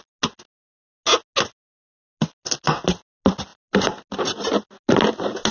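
A string of irregular knocks, clicks and short rubbing scrapes: the camera being handled up close. They are sparse at first and come thick and fast from about halfway through.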